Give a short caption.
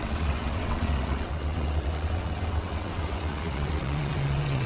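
Steady low rumble of a vehicle engine running at idle.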